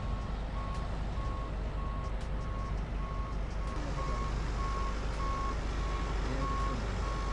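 A vehicle's reversing alarm beeping steadily, about two high beeps a second, over a steady low vehicle rumble.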